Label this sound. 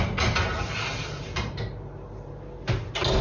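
oven door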